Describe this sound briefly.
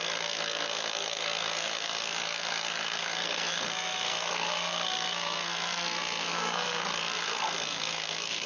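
Allis-Chalmers garden tractor engine running at steady high speed under load as it pulls a weight-transfer sled, with a steady, even pitch throughout.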